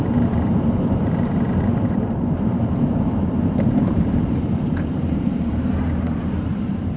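Steady engine and road rumble heard from inside a moving car's cabin.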